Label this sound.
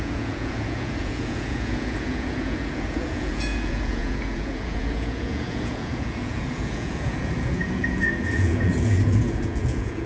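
traffic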